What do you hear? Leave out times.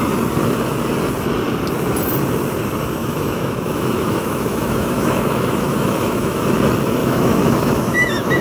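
Kerosene pressure stove burner roaring steadily.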